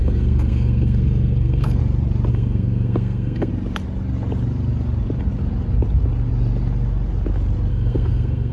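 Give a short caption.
Low steady rumble of road traffic on a town street, with a few faint scattered clicks.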